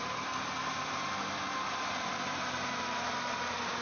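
Quad (ATV) engine running steadily under a loud, even rushing noise, with no breaks or revs.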